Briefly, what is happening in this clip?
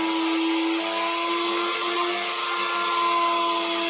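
Handheld electric router running at full speed while its bit cuts a design into a wooden board: a steady whine over a hiss, its pitch wavering slightly as it is pushed through the wood.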